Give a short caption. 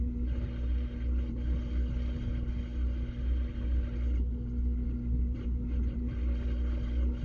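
Washing machine in its spin cycle, heard from inside the drum among the clothes: a steady motor hum with a low rumble, unbroken and at an even speed.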